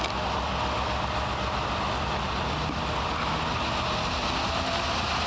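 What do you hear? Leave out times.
GM (EMD) G22 diesel-electric locomotive's two-stroke diesel engine running under load as it pulls a passenger train away. It gets a little louder as the locomotive comes near and passes.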